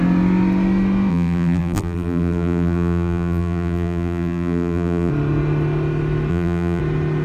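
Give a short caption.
Ferrari 328 GTS's 3.2-litre V8, heard from inside the cabin while driving.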